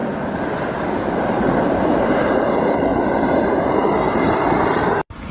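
Diesel-fired Baby Godzilla burner running full into a small foundry, a steady rushing noise of flame and blown air. It grows a little louder about one and a half seconds in, with a faint high whistle over it. It cuts off suddenly near the end.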